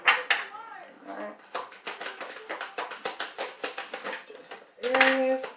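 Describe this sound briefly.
A deck of tarot cards being shuffled overhand, a rapid run of soft card-on-card clicks, with children's voices calling out now and then.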